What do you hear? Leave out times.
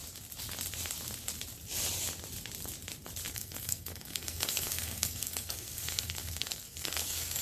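Dry branches and brush rustling, scraping and crackling as they are dragged and piled onto a small burning brush pile, with footsteps on dry leaves.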